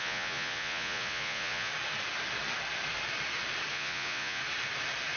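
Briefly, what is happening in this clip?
A steady, unchanging hiss with a brighter band in the upper middle and no separate events.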